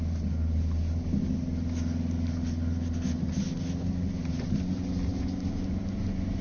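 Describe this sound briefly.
Mercedes-Benz GLA 220 d's four-cylinder diesel engine running under load as the car drives a rutted dirt track, heard from inside the cabin.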